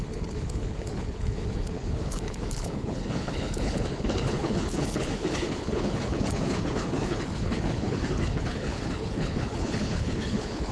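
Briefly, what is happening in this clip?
Steady rumble of a Renault Platinum Light 8 bicycle being ridden, picked up by a camera mounted on the bike.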